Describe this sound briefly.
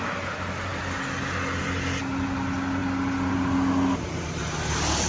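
A motor vehicle passing on the road.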